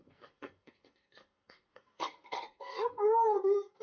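A man laughing helplessly: faint short gasps at first, two loud bursts about two seconds in, then a long wavering high-pitched laugh.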